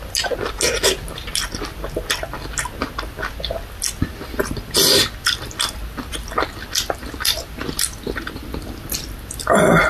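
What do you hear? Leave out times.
Close-up eating sounds of a person chewing and slurping instant ramyeon noodles: scattered wet mouth clicks and smacks.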